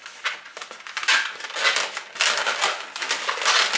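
Long red latex modelling balloon being twisted by hand into a bubble: the rubber rubs and squeaks against itself in short, irregular strokes, louder from about a second in.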